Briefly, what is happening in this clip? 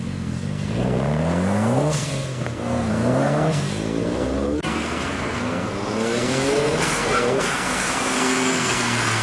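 Several cars driving past one after another as they pull away from a car meet, each engine rising and falling in pitch as it accelerates and passes.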